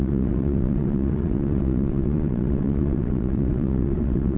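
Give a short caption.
Pratt & Whitney JT8D turbofan engines of a Boeing 737-200 running as the plane rolls along the runway, heard from inside the cabin as a loud, steady low rumble.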